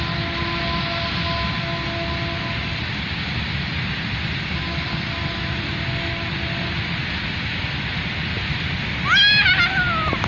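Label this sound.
train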